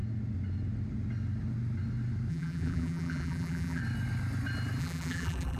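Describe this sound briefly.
BNSF diesel freight locomotives approaching with their engines rumbling, sounding the air horn in two blasts.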